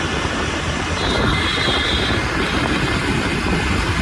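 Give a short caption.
Steady rush of wind and road noise from riding a motor scooter through city traffic.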